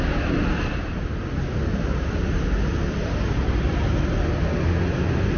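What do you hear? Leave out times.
Roadside traffic.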